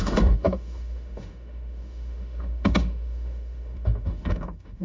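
Refrigerator door pulled open, a sharp click as it unseals, then a steady low hum with scattered light clicks and knocks from the bottles and shelves in the door, heard from inside the fridge.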